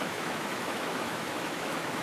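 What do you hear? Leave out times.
Steady rushing of a shallow river flowing over rocks.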